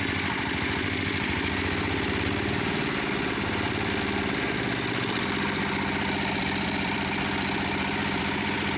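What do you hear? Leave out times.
Single-cylinder diesel engine powering a winch, running loud and steady with a knocking beat.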